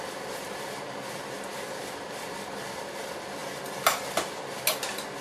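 A metal ladle knocks against a stainless steel pan, three sharp clinks about three and a half to four and a half seconds in, as mixture is scooped out. A steady background hum runs underneath.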